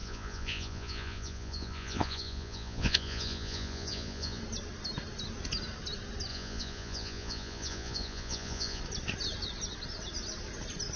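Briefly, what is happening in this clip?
A small songbird singing faintly.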